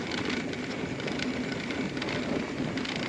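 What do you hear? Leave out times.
Mountain bike rolling fast over loose gravel and dirt, making a steady rush of tyre noise, with the bike rattling over rough ground.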